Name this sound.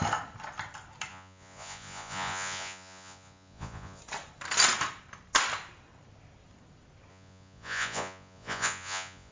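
wheel handling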